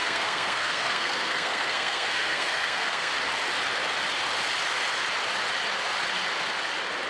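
Model freight train of boxcars rolling past close by on the layout track: a steady, even rolling noise of its wheels on the rails.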